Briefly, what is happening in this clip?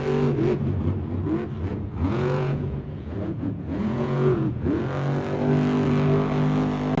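Monster truck's supercharged V8 revving hard during a freestyle run.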